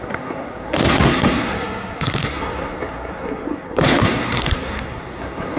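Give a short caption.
Fireworks bursting.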